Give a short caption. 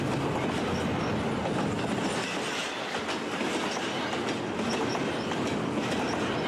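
Double-stack intermodal well cars of a long freight train rolling past at track speed: a loud, steady rumble and clatter of steel wheels on rail.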